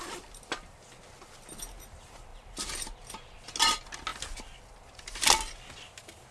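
Rustling, scraping and light clinks of hands rummaging through a duffel bag. There are a few louder knocks and scrapes about three and a half and five and a half seconds in.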